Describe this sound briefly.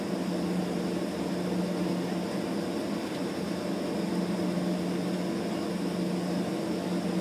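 Engines of a small regional airliner heard from inside the cabin while it taxis: a steady low hum with an even hiss above it, unchanging throughout.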